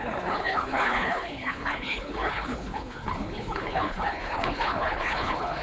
No., Shífēn St, New Taipei City - Soundwalk